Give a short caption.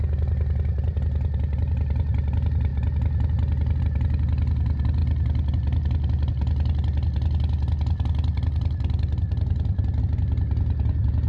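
Harley-Davidson Fat Bob's Milwaukee-Eight V-twin idling steadily through aftermarket Vance & Hines exhaust pipes.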